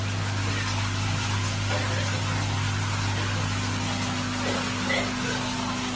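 Electric pump humming steadily, with water splashing and bubbling in a shallow tiled fish tank.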